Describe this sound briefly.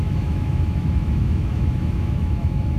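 Steady low cabin rumble of an Airbus A350-900's Rolls-Royce Trent XWB engines and airframe, heard inside the cabin while the airliner taxis.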